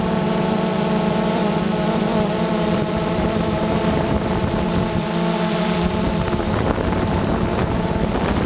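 Quadcopter drone's motors and propellers running with a steady hum, heard from the camera on board, the pitch shifting slightly about six and a half seconds in.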